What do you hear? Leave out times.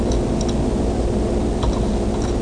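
Computer keyboard typing: a dozen or so soft, irregular keystrokes, over a steady low electrical hum.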